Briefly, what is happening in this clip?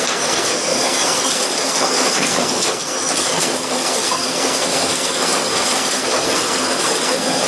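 Underground mine hoist machinery running steadily: a continuous loud mechanical rattle and hum with a thin high metallic whine over it.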